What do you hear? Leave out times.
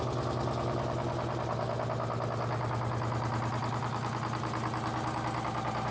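Detroit Diesel 6-71 two-stroke inline-six diesel running steadily with a rapid, even exhaust pulse, just started after an oil change with its new oil being pumped up to pressure.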